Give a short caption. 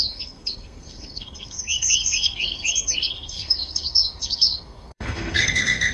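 A songbird singing in repeated phrases of quick, high chirping notes, each holding a fast lower trill, with short pauses between phrases.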